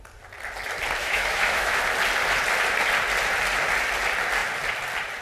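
A large audience applauding. The clapping builds within the first second and fades out near the end.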